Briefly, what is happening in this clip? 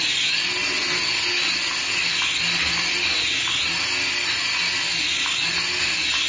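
Small coaxial-rotor RC toy helicopter hovering, its tiny electric rotor motors giving a high-pitched whine.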